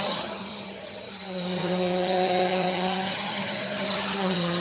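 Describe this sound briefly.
Bissell PowerForce Compact upright vacuum cleaner running on carpet while picking up a heavy mess of debris.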